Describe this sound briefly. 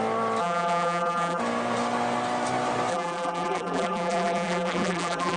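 Volkswagen Golf II GTI 16V rally car's 16-valve four-cylinder engine heard from inside the cabin, held at high revs along a straight with quick gear changes.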